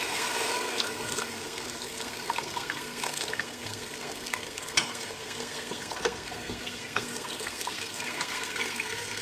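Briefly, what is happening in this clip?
Water poured from a jug into a hot pressure cooker of fried beef and spices, splashing and bubbling in the pot, with short clinks of a metal spatula against the pot.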